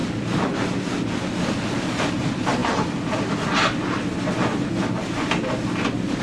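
Protective PPE coveralls rustling and crinkling as they are pulled on over the legs, in a string of irregular scratchy swishes, the loudest about three and a half seconds in.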